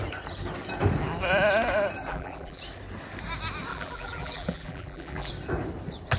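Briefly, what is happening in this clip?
Najdi sheep in a pen bleating.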